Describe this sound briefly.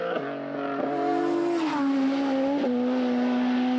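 Race-prepared touring car engines on a hillclimb, running hard at high revs. The pitch steps up through the gears and drops on downshifts into the bends, as cars come through one after another.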